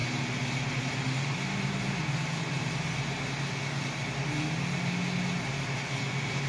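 Built-in electric oven running while it bakes: a steady hum and hiss, with a faint low hum that steps up and down in pitch now and then.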